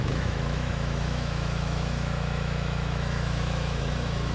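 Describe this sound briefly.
Craftsman riding mower's engine running hard under load as the mower crawls slowly through deep mud.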